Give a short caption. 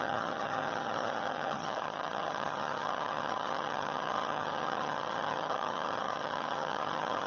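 Briggs & Stratton Intek 17 hp riding-mower engine starting at once and settling into a loud, steady run on its freshly reset governor.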